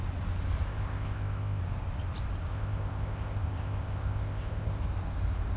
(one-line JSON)
{"title": "Mariánské Radčice, Tschechische Republik - Abandoned Fountain", "date": "2015-09-12 15:00:00", "description": "Abandoned fountain of the now devastated(due to brown coal excavation) village Libkovice. Trucks passing by transporting overburdon from the opencast mine.", "latitude": "50.58", "longitude": "13.68", "altitude": "252", "timezone": "Europe/Prague"}